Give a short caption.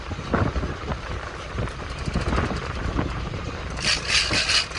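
Big-game trolling reel buzzing in two high-pitched bursts as a hooked fish is fought.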